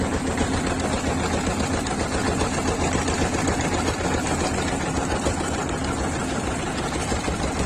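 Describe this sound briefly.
A boat's engine running steadily at a fast, even beat.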